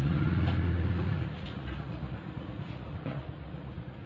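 A steady low engine hum, loudest for about the first second and a half and then fading away, with the end of a spoken word at the very start.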